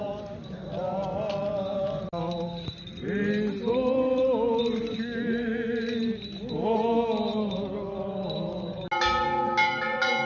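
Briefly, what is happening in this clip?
Voices singing in procession.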